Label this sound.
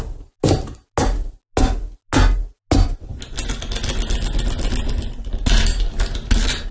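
knocks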